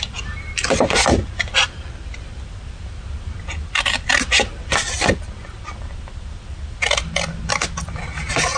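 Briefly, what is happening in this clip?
Small paper snips cutting V-shaped notches out of the edge of a scored sheet of patterned paper.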